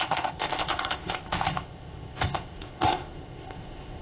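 Typing on a computer keyboard: a quick run of keystrokes for about two seconds, then a few separate keystrokes, the last one about three seconds in the loudest.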